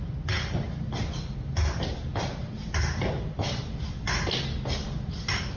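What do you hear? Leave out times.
Slow, uneven footsteps of a stroke survivor walking with a metal forearm crutch on a laminate floor.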